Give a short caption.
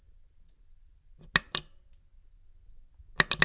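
Device buttons being pressed.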